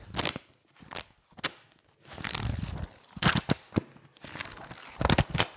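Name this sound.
book pages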